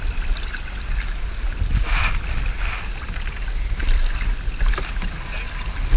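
Canoe paddle strokes: a wooden paddle swishing and splashing through the water about every two seconds, over a steady low rumble.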